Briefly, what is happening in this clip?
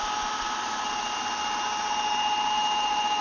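Food processor motor running steadily with a constant whine while it mixes a dough. Light metallic clinks of a spoon and whisk against a steel saucepan come through at times.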